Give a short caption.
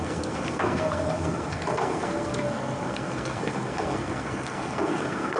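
Cats eating from plastic food tubs.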